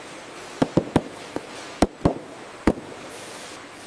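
Factory production-line machinery: a run of about seven sharp, irregular clacks over a steady hiss in the first three seconds, then only the hiss.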